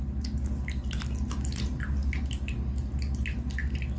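Small tabletop rock fountain trickling faintly, with light irregular drips and splashes of water over a low steady hum. A single sharp click a little under two seconds in.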